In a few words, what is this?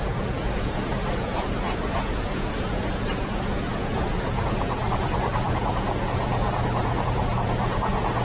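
room tone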